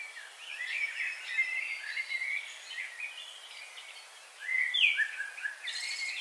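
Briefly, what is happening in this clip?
Wild birds chirping and singing in many short, overlapping calls that come and go in clusters, over a faint steady hiss.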